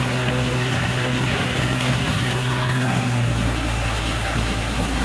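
A lifeboat engine running steadily just after a compressed-air start. About three seconds in, its speed drops slightly as it settles.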